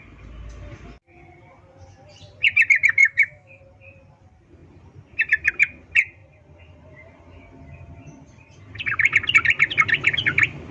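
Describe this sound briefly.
Female yellow-vented bulbul's chattering 'ngecuplik' breeding call.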